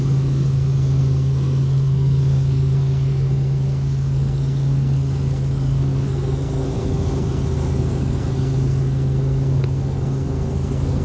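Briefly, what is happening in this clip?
Helicopter engine and rotor noise heard inside the cabin in flight: a loud, steady drone with a strong low hum.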